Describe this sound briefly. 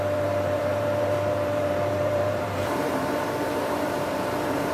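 Wood lathe running steadily with a constant motor hum.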